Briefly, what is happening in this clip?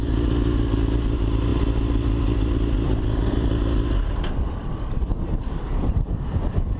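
Suzuki GSX-R1000 inline-four running at low revs as the bike rolls slowly. The engine note falls and settles into a steady low-speed run.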